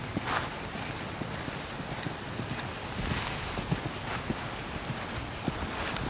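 Hoofbeats of a horse trotting on sand arena footing, a faint run of soft thuds.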